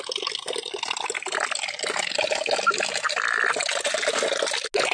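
Water trickling and pouring steadily from a tank overflow into a stone cistern. About three seconds in, a frog gives one short croak.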